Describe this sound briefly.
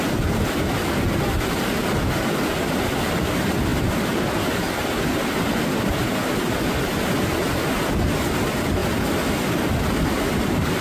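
Whitewater rapids rushing steadily, with wind buffeting the microphone in irregular low rumbles.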